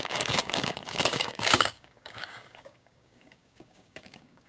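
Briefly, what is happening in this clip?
A small cardboard toy box being opened by hand and a die-cast car taken out of it: a long stretch of rustling and scraping cardboard.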